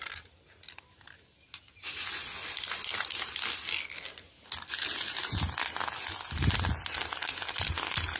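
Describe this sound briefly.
Aerosol spray-paint can spraying: a few short bursts of hiss.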